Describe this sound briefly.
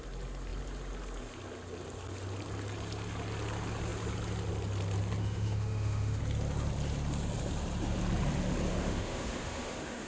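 Quad bike on oversized low-pressure tyres wading through a deep muddy puddle: the engine runs under load with its note changing a few times with the throttle, while the tyres churn and splash the water.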